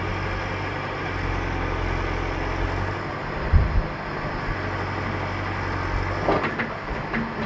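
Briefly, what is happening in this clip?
Volvo BM EL70 backhoe loader's diesel engine running steadily as the backhoe arm digs.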